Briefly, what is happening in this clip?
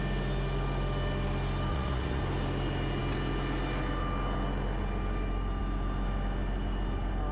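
Diesel engine of a Kenworth semi tractor idling steadily up close, its PTO just switched off.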